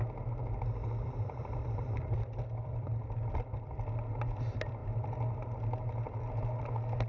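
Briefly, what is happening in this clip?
Steady wind and riding rumble from a bicycle, picked up by a handlebar-mounted GoPro Hero 4 as it rolls along a wet concrete sidewalk, with a few sharp knocks scattered through, as from bumps and pavement joints.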